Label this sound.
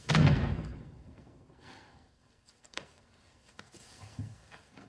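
door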